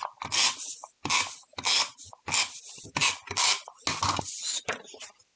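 Handheld tape runner being drawn across paper in a run of short strokes, about seven, roughly one every two-thirds of a second, laying adhesive on cut paper pieces.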